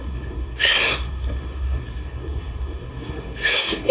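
A person taking two short, sharp, noisy breaths, about three seconds apart.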